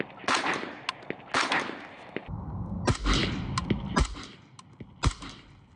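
Suppressed 5.56 short-barrelled AR rifle with a SilencerCo Velos 556 suppressor firing single shots about a second apart: two sharp cracks, each with a short echo, then a brief gap and three more. Fainter ticks fall between the shots.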